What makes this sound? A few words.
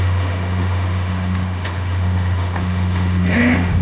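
hippo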